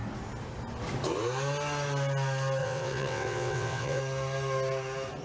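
Ghost-train scare effect: a loud motor-like buzz that swoops up in pitch about one and a half seconds in, holds steady for about four seconds and cuts off just before the end, over the rumble of the ride car.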